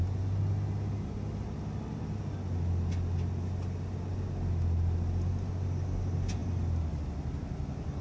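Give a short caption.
Car interior noise while driving in traffic.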